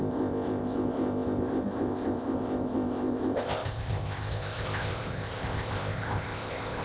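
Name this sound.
car engine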